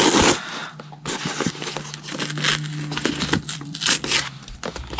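Layered cardboard of a toy box being peeled and torn apart by hand: a loud rip in the first half-second, then softer tearing and rustling, with another rip about four seconds in.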